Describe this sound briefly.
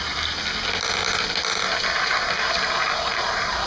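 Steel marbles clacking and rattling through a plastic marble run.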